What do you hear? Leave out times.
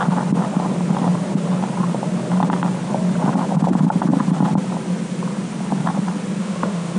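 Muffled underwater sound picked up by a submerged camera under the ice.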